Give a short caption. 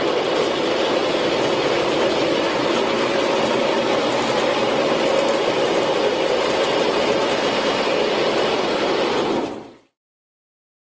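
Lupato Varia bushhammering head on wet marble: the head spins and its hammer tools pound the stone for fine bushhammering.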